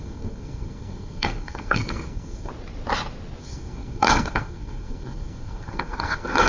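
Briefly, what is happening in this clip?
Plastic parts of a take-apart toy truck clicking and knocking together as they are handled, with several scattered sharp knocks.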